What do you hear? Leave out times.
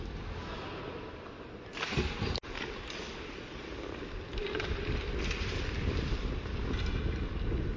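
Hockey skates cutting and gliding on rink ice, with wind rushing over a helmet-mounted action camera's microphone as a steady rumble.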